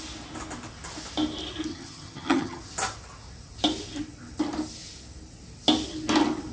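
Eggs being set one by one into a pan of hot water: a series of short knocks as the shells tap against the pan and each other, roughly one or two a second.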